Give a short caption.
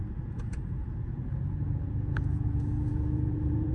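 Interior rumble of a Mercedes-AMG GLE 53 driving: road and engine drone.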